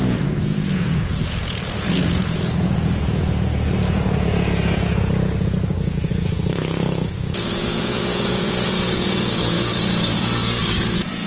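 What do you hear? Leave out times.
Quad bike (ATV) engines running and revving, pitch rising and falling as the riders speed up and slow down on dirt, with a few abrupt changes in the sound where clips are cut together.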